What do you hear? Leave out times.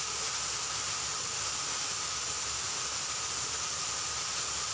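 Sugar powder grinding machine running steadily, grinding sugar into powder: a loud, constant rushing noise with a steady high whine over it.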